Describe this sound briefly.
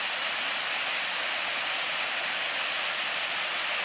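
Waterfall's steady rush of falling water, an even hiss that stays the same throughout.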